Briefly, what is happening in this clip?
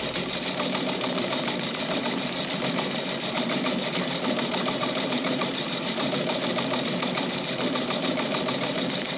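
Teleprinter clattering rapidly and steadily.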